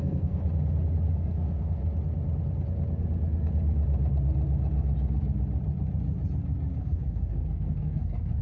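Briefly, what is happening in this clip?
Isuzu Erga KL-LV280L1 city bus running on its route: a steady low diesel-engine drone whose pitch drifts down and up as the bus slows and pulls away again.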